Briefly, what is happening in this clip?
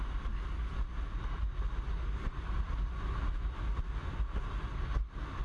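Wind buffeting a board-mounted action camera's microphone over the rush of water under a windsurf board under way: a steady, loud, deep rumble.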